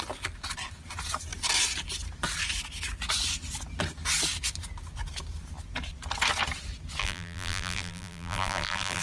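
Coffee-dyed paper tags and journal pages rustling and sliding as they are drawn out of a pocket and handled, with a few sharper papery swishes about 1.5, 6.5 and 8.5 seconds in.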